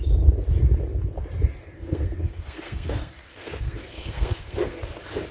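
Insect stridulating in a steady, high-pitched trill, with a low uneven rumble on the microphone underneath.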